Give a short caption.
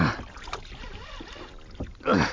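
Large conventional fishing reel being cranked against a fish hooked deep, with a faint, even ticking from the turning reel.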